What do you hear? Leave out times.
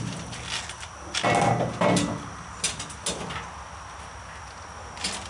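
A tractor canopy's metal mounting frame being worked down onto a compact tractor's roll bar.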